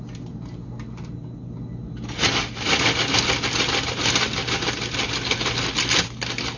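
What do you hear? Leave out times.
Plastic-gloved hands kneading flour dough in a stainless steel bowl, the gloves crinkling, with a few sharp knocks against the bowl.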